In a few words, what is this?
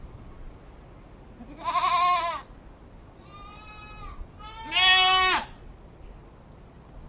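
goat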